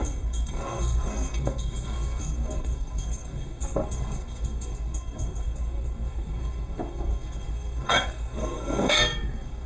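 Hands working sticky pizza dough in a glass mixing bowl, with faint small knocks against the glass over a steady low hum. Near the end come two sharper knocks, the louder one with a short ring, as the glass bowl is moved on the stone countertop.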